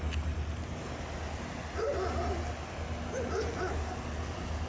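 Steady low rumble of a vehicle in motion, with a few brief higher-pitched calls about two seconds in and again at about three and a half seconds.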